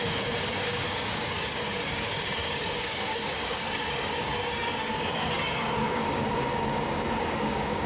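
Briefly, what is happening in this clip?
Container freight train rolling past on steel rails.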